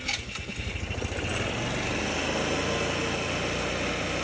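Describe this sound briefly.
Single-cylinder four-stroke scooter engine of a Kymco Like 125, freshly rebuilt and bored to 150 cc, on its first start.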